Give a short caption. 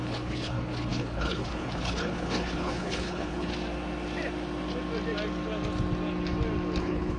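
The diesel engine of a DESEC TL 70 crawler-mounted track-laying machine running steadily as it moves along.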